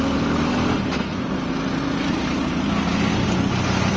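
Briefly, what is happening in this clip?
Busy city street traffic: motorbike and car engines running and rising in pitch as vehicles pull away, with a few horn toots.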